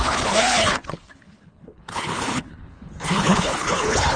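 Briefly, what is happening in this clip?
FPV racing quadcopter's brushless motors whining in about five loud bursts, their pitch gliding up and down with the throttle, with short quiet gaps between. The throttle is being punched while the drone is caught in tree foliage.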